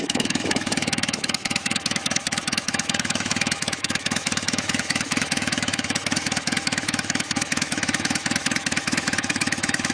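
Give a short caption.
1980 Kawasaki KZ750 twin's air-cooled parallel-twin engine running steadily after a kick start.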